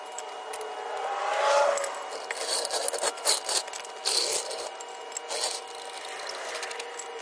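Metal clinks, rattles and scraping of a car jack and jack stands being worked and handled, with a couple of short rising squeaks.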